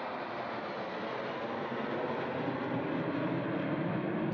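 A formation of Mirage 2000 fighter jets flying low overhead, their jet engines making a loud, steady rushing noise.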